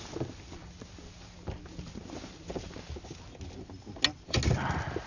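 A Shimano Stadic spinning reel is wound steadily with a faint whirr while a hooked zander is brought in, with scattered light clicks of tackle against the boat. About four seconds in there is a sharp click, and the reeling stops; then comes louder handling noise as the fish is swung aboard.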